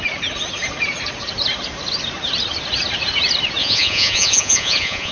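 A dense chorus of many small birds chirping and twittering over one another, with a steady stream of quick rising and falling chirps.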